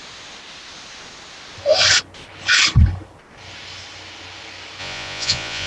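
A person breathing out after a hit from a vape pen: two short breaths about one and a half and two and a half seconds in, with silence around them. A faint click comes near the end.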